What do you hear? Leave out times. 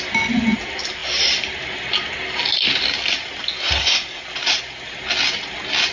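Close-up eating of pani puri: crisp puri shells crunching and wet mouth clicks while chewing, as many short, irregular crunches.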